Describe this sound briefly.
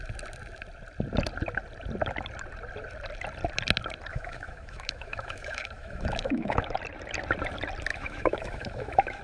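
River current heard underwater, gurgling and rushing against a submerged camera, with a few sharp knocks of stones on the riverbed.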